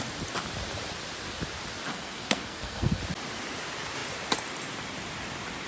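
A few short, sharp knocks over a steady hiss, from a small throwing hatchet being thrown at a tree trunk and striking it.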